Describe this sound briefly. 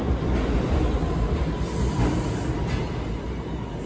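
New York City subway A train pulling out of an underground station.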